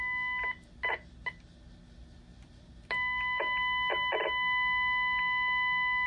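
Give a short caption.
Steady tone with overtones over a low hum, coming through a Nagoya mobile radio's speaker as it receives the keyed-up Baofeng UV-5R: noise from the CM108 sound fob's processor carried into the transmitted audio.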